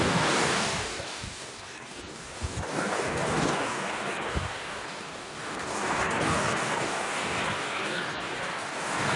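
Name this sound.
ocean waves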